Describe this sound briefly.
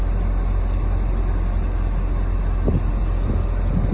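A Corvette's 6.2-litre LS3 V8 idling steadily, a deep low rumble.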